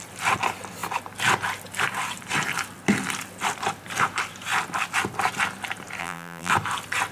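Wooden spatula stirring a raw ground-pork mixture in a glass bowl: repeated scraping strokes, about two a second.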